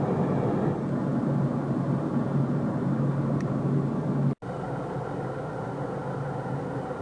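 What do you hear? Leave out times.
Steady engine drone with a low hum, the level stepping up and down several times.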